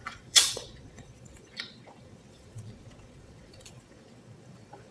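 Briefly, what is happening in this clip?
A person eating long beans with a fork: chewing, with a handful of sharp, irregular clicks and taps of the metal fork against the plastic food container.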